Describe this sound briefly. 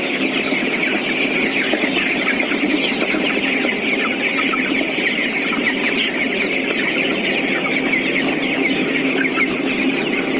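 A large flock of young broiler chickens peeping and chirping continuously, many high calls overlapping into a steady din.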